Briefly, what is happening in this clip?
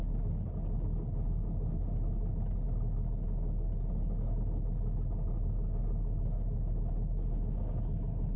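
Truck's diesel engine running steadily at low speed, heard from inside the cab, with a constant low rumble and road noise.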